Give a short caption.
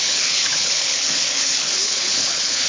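Steam hissing steadily from LB&SCR E4 class 0-6-2 tank locomotive B473.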